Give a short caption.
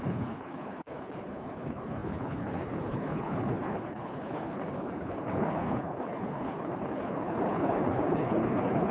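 Bombardier R62A subway train on elevated steel track approaching and pulling into the station.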